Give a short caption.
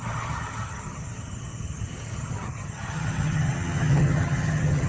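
Road traffic: a vehicle passes.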